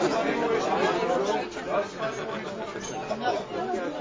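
Indistinct chatter of a small group of people talking over one another, with no single voice standing out.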